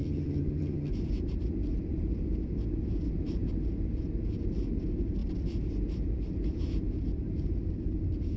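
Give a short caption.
Loud, steady cabin rumble of a Boeing 737-800 descending on approach: engine and airflow noise heard from a window seat over the wing.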